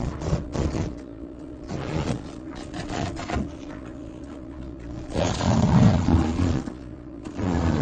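Fabric sofa cover being pulled and smoothed over the cushions: cloth rustling and rubbing in uneven bursts, loudest a little past halfway, over a faint steady hum.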